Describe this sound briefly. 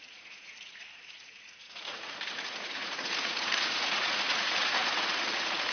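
Rainstorm effect.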